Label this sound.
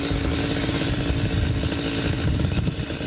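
chainsaw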